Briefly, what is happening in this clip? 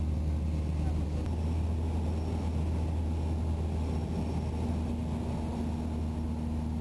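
A single-engine Cessna's piston engine and propeller droning steadily, heard from inside the cabin in flight.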